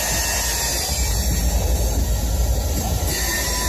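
Loaded coal cars of a freight train rolling past, their steel wheels giving a loud, steady, high-pitched squealing hiss of friction against the rail. The noise grows louder a little after three seconds in.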